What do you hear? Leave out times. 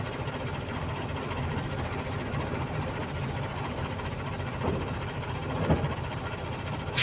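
Volzhanin-5270 city bus heard from inside, its diesel engine idling with a steady hum.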